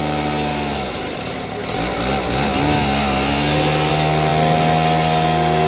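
Mini motorcycle's small petrol engine running at high revs under way, a steady buzz. About a second in the revs drop and waver, then climb back and hold steady.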